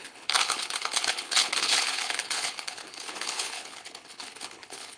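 Dry flattened pea flakes poured from a crinkling plastic bag into a plastic tray on a kitchen scale: a dense crackle of many small pieces falling that starts about half a second in and thins out toward the end.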